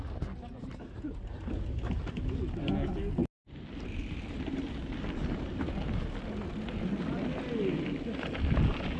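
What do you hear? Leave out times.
Murmur of a group of mountain bikers' voices with scattered clicks from their bikes.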